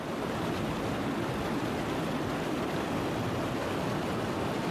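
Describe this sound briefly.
Mountain stream flowing over rocks.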